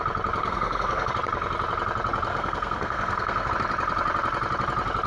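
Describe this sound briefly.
Outrigger fishing boat's engine running steadily.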